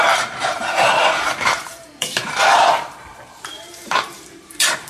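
A spoon stirring rice through a thick, wet jambalaya in a cast iron Dutch oven, scraping the pot: about half a dozen uneven scraping strokes.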